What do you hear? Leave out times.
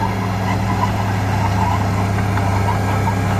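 Crawler bulldozer's diesel engine running steadily under load as it pushes soil, a deep, even drone.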